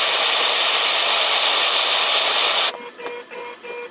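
Hand torch on a MAPP-gas cylinder burning with a loud, steady hiss as it heats a motorcycle swingarm's bearing bore to loosen a stuck bearing. The hiss stops abruptly about three seconds in, leaving a few faint clicks.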